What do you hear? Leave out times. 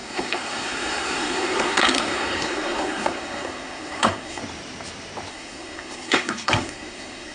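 A series of sharp plastic clicks and clacks, some in quick pairs, from the lid of a Braun Tassimo coffee machine being opened and handled.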